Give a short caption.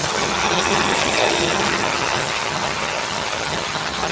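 Tri-ang R250 model diesel locomotive running round the track with three coaches.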